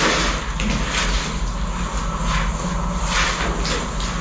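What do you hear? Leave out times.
Rustling and brushing of artificial Christmas tree branches as they are handled and fluffed, in irregular bursts, over a steady low hum.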